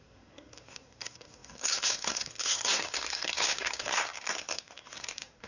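A foil baseball-card pack being torn open by hand: a dense crinkling that starts about two seconds in and lasts about two seconds, followed by lighter rustling and clicks as the cards are slid out.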